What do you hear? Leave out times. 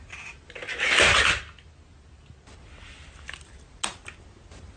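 Toy dinosaur on a wooden floor.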